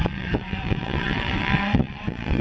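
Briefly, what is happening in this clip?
Rally car engine at high revs on a gravel stage, the pitch climbing and dropping back repeatedly through gear changes and lifts off the throttle.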